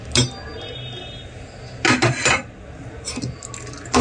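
Clinks and knocks of cups and kitchen utensils while tea is served. One comes about half a second in and rings briefly, three come in quick succession around two seconds in, and a louder one comes near the end.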